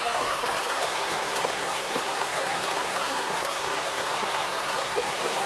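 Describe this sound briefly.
Steady rushing of a flowing stream, an even wash of water with no rise and fall.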